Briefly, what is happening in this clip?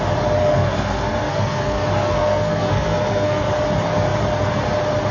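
Canister vacuum cleaner running steadily as its hose nozzle is worked over fabric sofa upholstery, a steady whine over the even rush of its air flow.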